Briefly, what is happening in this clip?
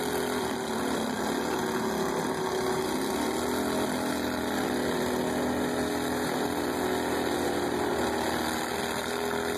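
Riding lawn mower engines running together, their revs wavering up and down as the mowers shove against each other.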